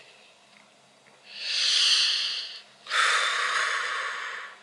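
A person breathing out hard twice after downing a shot of liquor: a hissing breath about one and a half seconds in, then a longer, heavier breath about three seconds in.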